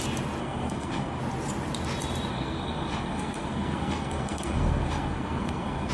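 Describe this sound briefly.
A few faint clicks and light handling noises from a tatting shuttle and thread being worked by hand, over a steady low hum of room noise.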